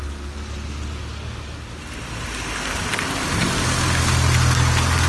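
Acura Integra's engine running as the car drives slowly up close, a low hum that grows louder from about three and a half seconds in.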